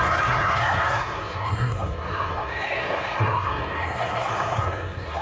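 High school volleyball spectators and players in a gymnasium shouting and cheering during a rally, many voices at once. The shouting is loudest at the start, dips in the middle and swells again near the end.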